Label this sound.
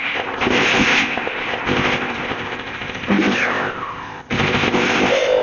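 machine gun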